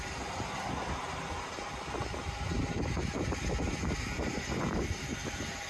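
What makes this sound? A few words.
wind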